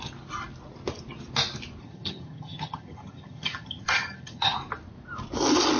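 Close-miked eating sounds: scattered sharp wet clicks of chewing, then a loud slurp of jjamppong noodles being sucked in about five and a half seconds in.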